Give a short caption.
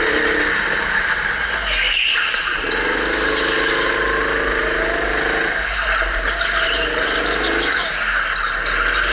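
Go-kart heard from on board, its motor rising in pitch on the straights and dropping back for the corners several times over, with short tyre squeals in the turns.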